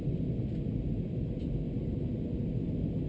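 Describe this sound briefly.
Steady, low rumble of an Airbus A321 passenger cabin in flight on approach: engine and airflow noise, with a faint steady hum.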